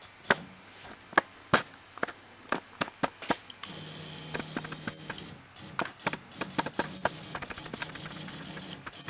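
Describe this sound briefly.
RepRap 3D printer's X-axis stepper motor driving the carriage on its first motion test: a run of sharp, irregular clicks.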